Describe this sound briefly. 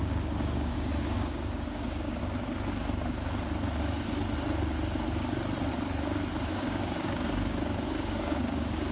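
Coastguard search-and-rescue helicopter hovering close overhead during a winch operation, its rotors and turbines giving a loud, steady drone.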